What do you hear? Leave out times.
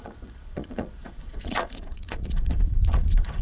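Keys jangling on a ring and clicking against a Fiat Panda 4x4's door lock as a key is tried in it, a series of small sharp clicks and rattles.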